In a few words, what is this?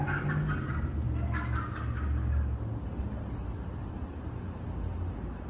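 vehicle engine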